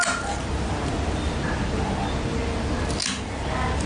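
Bonsai pruning shears snip through a green Sancang shoot once, a sharp single click about three seconds in, over a steady low background hum. A brief pitched voice-like sound cuts off at the very start.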